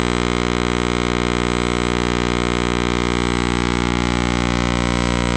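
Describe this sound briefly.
Steady electrical buzz.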